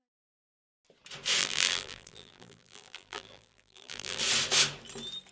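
After about a second of silence, keys jangle and a steel mesh security gate rattles and scrapes as it is unlocked and opened, with two louder bursts of rattling.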